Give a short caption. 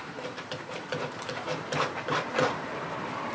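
Painting tools tapping and clicking against a canvas on an easel and the palette while thick oil paint is dabbed on. There is one sharp knock.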